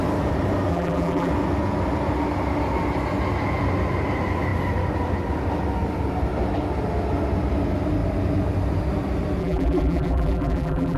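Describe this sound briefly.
Inside an MTR M-Train electric metro carriage under way: steady wheel-and-rail running noise with a constant hum.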